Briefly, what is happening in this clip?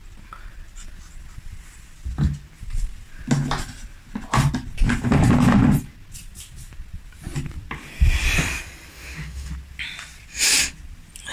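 Plastic handling sounds at a washing machine's detergent drawer: powder detergent is tipped out of a plastic measuring cup.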